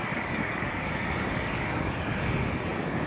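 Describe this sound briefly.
Boeing 787 airliner's twin jet engines running at low taxi thrust as it turns and lines up on the runway: a steady jet whine over a rumble.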